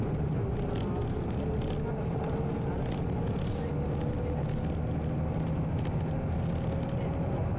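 Interior running sound of a Nissan Diesel Space Runner RM city bus under way: its 6.9-litre FE6F diesel and five-speed manual drivetrain drone steadily, with a whine that slowly rises in pitch over several seconds.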